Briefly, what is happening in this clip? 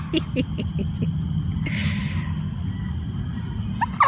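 A dog barking in short, high-pitched yips: a few single yips.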